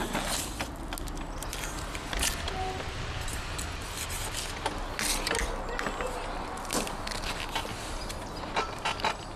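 Thin steel wire being twisted tight around a lamb carcass's legs and a steel spit rod: creaking, with scattered sharp clicks of wire against the rod.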